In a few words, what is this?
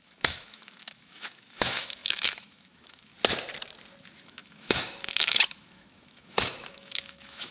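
axe chopping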